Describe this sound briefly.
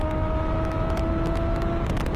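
Kawasaki Z900's 948 cc inline-four running hard at highway speed, about 150–160 km/h, over a rush of wind.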